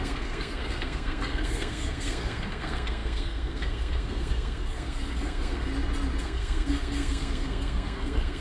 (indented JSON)
{
  "title": "立功社區, East Dist., Hsinchu City - Site construction sound",
  "date": "2017-09-27 15:42:00",
  "description": "Site construction sound, traffic sound, Next to the old community, Binaural recordings, Sony PCM D100+ Soundman OKM II",
  "latitude": "24.79",
  "longitude": "121.00",
  "altitude": "59",
  "timezone": "Asia/Taipei"
}